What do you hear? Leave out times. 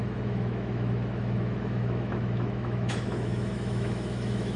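Steady low hum of a rolled-ice-cream machine's refrigeration compressor running under the frozen cold plate.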